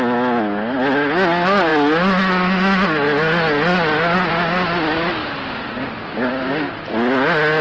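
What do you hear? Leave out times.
Dirt bike engine ridden hard around a dirt track, its pitch climbing and dropping over and over with the throttle and gear changes.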